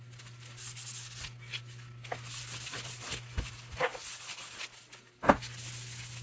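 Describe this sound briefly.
Hand scrubbing the grimy wooden stock of an M1891 Carcano rifle with rags and very fine 0000 steel wool: a scratchy rubbing in uneven strokes with short pauses, as built-up dirt is worked off the old finish.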